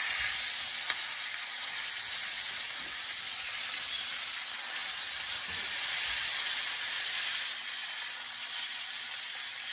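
Ribeye steaks sizzling steadily as they sear in butter with garlic and rosemary in a frying pan, with a single sharp click about a second in.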